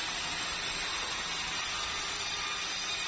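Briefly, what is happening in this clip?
Sawmill band saw cutting a hardwood log of bengkirai (yellow balau) on its carriage: a loud, steady sawing noise that shifts in tone several times as the cut goes on.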